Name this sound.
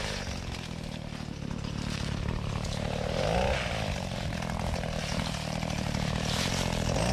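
pole saw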